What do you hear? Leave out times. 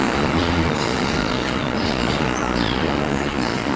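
Steady low rumble of a Class 66 diesel freight locomotive's two-stroke V12 engine and its wagons, receding into the distance. Small birds chirp several times over it.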